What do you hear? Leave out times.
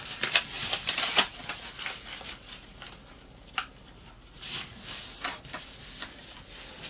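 A square sheet of paper rustling and scraping as its four corners are folded in to the centre and the folds are pressed flat with the fingers. It comes in irregular bursts.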